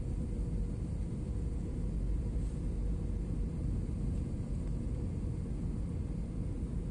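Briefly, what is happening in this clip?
Steady cabin noise inside an Airbus A321 on approach for landing: turbofan engine drone and airflow rumble heard from a window seat beside the engine, with a steady mid-pitched hum running through it.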